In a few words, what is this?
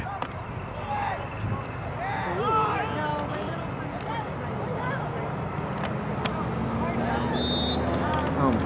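shouting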